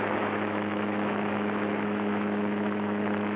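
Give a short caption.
HobbyZone Super Cub's brushed electric motor and propeller running at a steady pitch, heard from on board in flight, with wind rushing over the microphone.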